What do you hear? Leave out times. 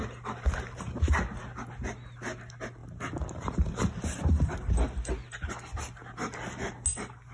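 An Alaskan Malamute and a Newfoundland puppy play-fighting: dog panting with mouthing and irregular scuffles and thumps.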